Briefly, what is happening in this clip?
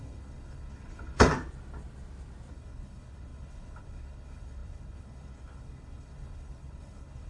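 Aluminium extrusion rails and a metal end plate of an X-Carve CNC kit being handled and fitted together: light rubbing and scraping.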